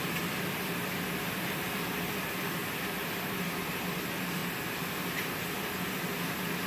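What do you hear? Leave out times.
Steady roar of a glassblowing shop's gas-fired furnace burners and blowers, with a steady low hum.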